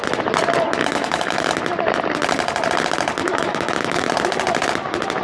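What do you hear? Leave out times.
Blank-firing gunfire from Type 89 rifles and machine guns: many shots overlapping in a continuous rapid crackle.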